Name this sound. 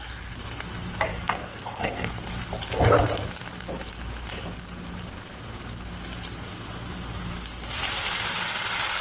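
frying pan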